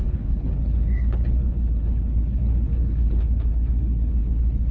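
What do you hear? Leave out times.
1965 Ford Mustang fastback's 302 V8 with side-exit exhaust, heard from inside the cabin, running loud under hard acceleration.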